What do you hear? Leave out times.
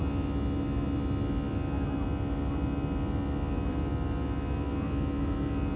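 Airbus A320's jet engines running steadily during the climb after takeoff, heard inside the cabin by the wing: a loud, even rush and rumble with a strong low hum and several steady whining tones.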